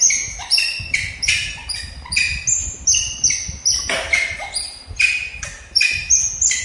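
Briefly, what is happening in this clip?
Baby macaques giving repeated high, squeaky chirps and squeals that slide quickly up and down in pitch, on and off throughout, the excited calls of young monkeys waiting to be fed. Small clicks and taps come between the calls.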